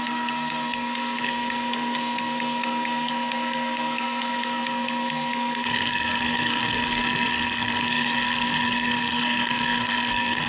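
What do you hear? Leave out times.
Hitachi DK522C-10 hard drive running a seek benchmark, its spindle whine steady throughout.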